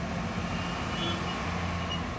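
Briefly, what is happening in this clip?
Road traffic from a slow convoy of heavy trucks: diesel truck engines running with motorcycles and cars passing close by, several short horn toots, and one sharp knock late on.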